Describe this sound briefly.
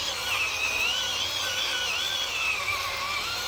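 Electric drive motor and gearing of an FTX Buzzsaw RC toy tank whining as it is driven over grass.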